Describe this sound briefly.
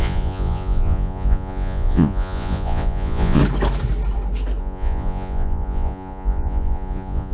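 Bellows plunger working a clogged stainless kitchen sink.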